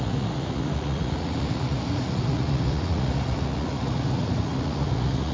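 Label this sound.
golf club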